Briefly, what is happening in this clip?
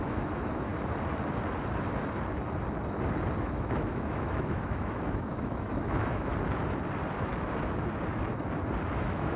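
80cc motorized bicycle engine revving up as the bike accelerates.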